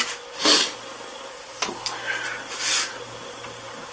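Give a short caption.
A spatula scraping as it spreads EverCoat polyester body filler over the model's fuselage, in short strokes that come irregularly, several of them, to fill low spots.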